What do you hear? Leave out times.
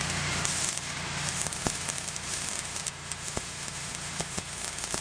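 Stick welding: the electrode's arc crackling and sizzling steadily over a low hum.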